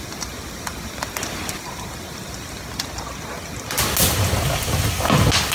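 Cumin and coriander seeds frying in hot oil in a pan, a faint sizzle with small scattered crackles. About four seconds in, a spatula starts stirring them, with several sharp knocks against the pan and louder sizzling.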